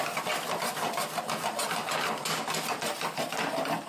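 Frying pan shaken back and forth on a gas stove's metal burner grate: rapid, irregular scraping and rattling. It stops about four seconds in.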